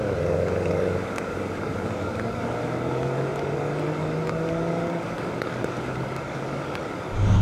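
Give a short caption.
Porsche Cayman GT4's flat-six engine revving up and falling back through the gears, with loud passes.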